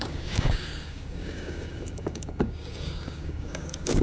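Scattered sharp clicks and knocks as a car battery is handled and seated in its cradle, with two louder knocks, one under a second in and one near the end.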